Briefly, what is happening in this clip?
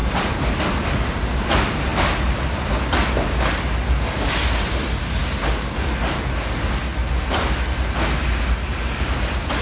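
New York City Subway R68A train rolling slowly through a station without stopping, with a steady rumble.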